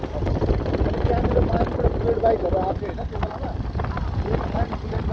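Motorcycle engine running at riding speed, with wind rumbling on the microphone. A person's voice is heard over it for a moment in the middle.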